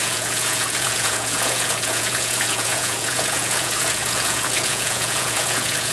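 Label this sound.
fountain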